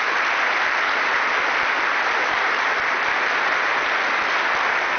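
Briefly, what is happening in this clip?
Crowd applauding: many people clapping at a steady, even level.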